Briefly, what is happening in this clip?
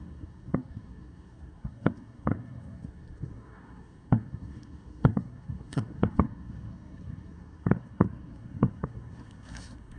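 Fireworks going off.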